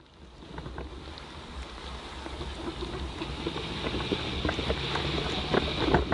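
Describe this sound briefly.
Riding noise from a bicycle-mounted camera: wind buffeting the microphone over a low rumble and the hiss of tyres on a wet street, with frequent small clicks and rattles.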